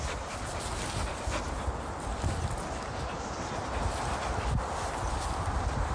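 Dogs moving about close by on grass, with no clear barking, and a few short low thumps, one near the start, one a little before the middle and one near the end.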